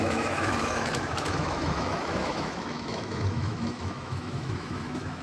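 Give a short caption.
Model HST train running past on the layout track.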